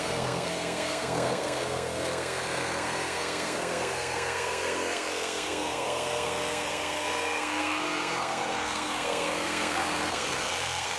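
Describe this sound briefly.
Mafell P1CC jigsaw, with its 900 W universal motor, running and sawing through thick kitchen worktop: a steady motor whine under the rasp of the blade in the board.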